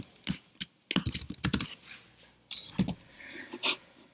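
Computer keyboard typing: irregular keystroke clicks in short runs, with brief pauses between them.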